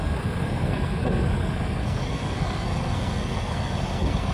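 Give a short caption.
Diesel engine of a New Holland Braud grape harvester running steadily, its hoppers raised to tip the harvest of grapes into a trailer.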